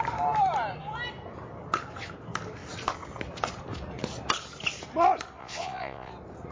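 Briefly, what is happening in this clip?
Pickleball paddles striking the hard plastic ball, many sharp irregular pops from this and neighbouring courts, with voices and shouts of players in the background.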